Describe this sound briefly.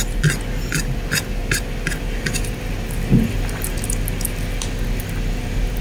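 Close-up mouth sounds of someone chewing a mouthful of rice and curry.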